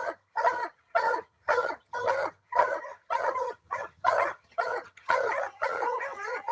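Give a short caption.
Walker coonhounds barking treed at the foot of a tree holding a raccoon.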